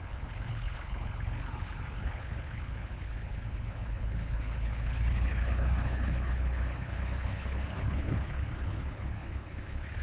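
Vintage tractors driving slowly past one after another, their engines running at a steady low chug. The sound swells to its loudest about halfway through as one tractor passes close, then eases off.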